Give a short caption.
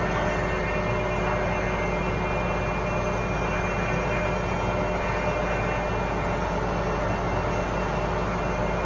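Liebherr LTM 1230-5.1 mobile crane's diesel engine running steadily while the crane hoists its counterweight.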